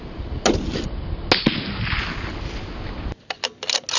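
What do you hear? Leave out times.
Remington 700 bolt-action rifle in .308 Winchester firing.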